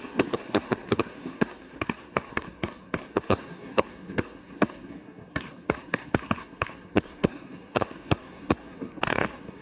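A 40-shot, 25 mm-calibre firework battery (Diamond Feuerwerk Devils Gate) firing its shots in quick succession, several sharp bangs a second. After a short lull about nine and a half seconds in, a last cluster of shots goes off.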